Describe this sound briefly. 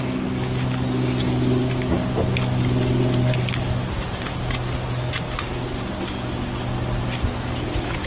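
Scattered light clicks and taps as a direct-vent heater's vent pipe is handled and fitted into its opening in a log wall, over a steady low motor hum.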